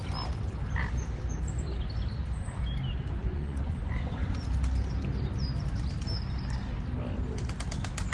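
Waterside ambience: a steady low rumble under scattered short bird calls, with a quick run of rattling clicks about seven and a half seconds in.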